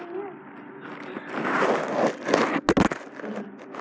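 A phone dangling on a charger cord rubbing and scraping against the wall as it swings, then knocking sharply against it a couple of times about three seconds in. A child's voice is heard briefly at the start.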